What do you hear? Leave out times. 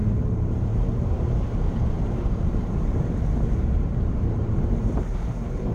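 Alfa Romeo Giulia Quadrifoglio's twin-turbo V6 engine running under way, heard from inside the cabin over a steady low road and tyre rumble. The engine note rises and falls several times as the car drives on.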